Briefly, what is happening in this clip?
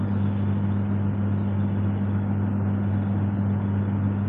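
A steady low hum, unchanging throughout, with a faint even hiss over it.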